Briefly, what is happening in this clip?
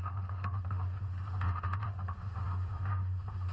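Underwater sound of a sea scallop dredge under tow, picked up by a camera mounted on the dredge: a steady low drone with many scattered clicks and rattles from the chain-ring bag and gear.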